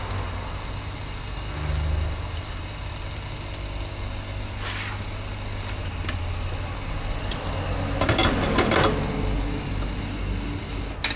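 Handling noises of a laptop LCD panel on a metal workbench: a cluster of sharp clicks and knocks about two-thirds of the way in and two more short clicks near the end, over a steady low hum.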